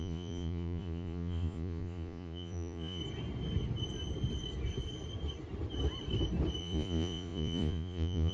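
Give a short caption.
Indian Railways express train running on the rails: a steady low rumble under a high-pitched wheel squeal that comes and goes in stretches.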